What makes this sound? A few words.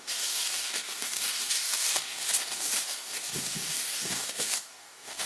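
packaging wrap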